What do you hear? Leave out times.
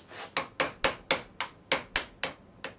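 A metal hand tool working at the edge of a hybrid IC's metal lid held in a bench vise, prying it off.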